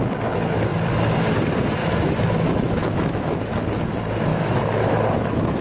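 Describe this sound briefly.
Sikorsky CH-53 heavy transport helicopter hovering and lifting a slung vehicle load: loud, steady rotor and turbine noise with a low steady hum and a thin high turbine whine on top.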